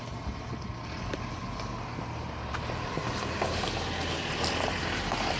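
Jeep Wrangler Unlimited's 3.6-litre V6 running at low speed as the Jeep crawls past over a rocky trail, its engine hum steady and rising slightly near the end. Scattered crunches and clicks come from stones and gravel under the 33-inch all-terrain tyres. The sound cuts in suddenly just after the start.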